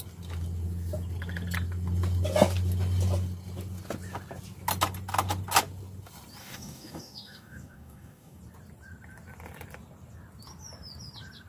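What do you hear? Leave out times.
Kitchen utensils clicking and clinking: chopsticks knocking against a small steel cup and metal cookware being handled, in many short sharp knocks.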